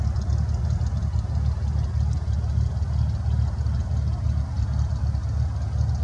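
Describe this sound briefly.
Steady low rumble, even and unbroken, with no clear rhythm.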